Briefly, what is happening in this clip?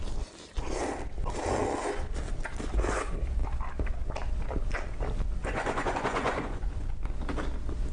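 Loud, close-miked eating sounds: crisp food crunching and crackling between the teeth in quick, dense bites.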